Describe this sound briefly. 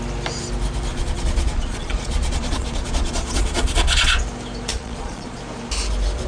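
Hand food preparation: rhythmic rubbing and scraping strokes.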